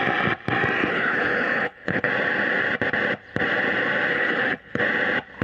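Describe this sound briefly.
Loud static hiss from a Philco Predicta television's speaker, cutting out suddenly for a moment many times at irregular intervals.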